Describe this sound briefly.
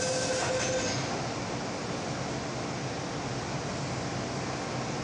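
MTR Island Line M-Train running, heard from inside the carriage as a steady rumble and rush.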